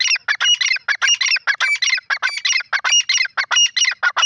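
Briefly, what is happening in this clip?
Grey francolin calling.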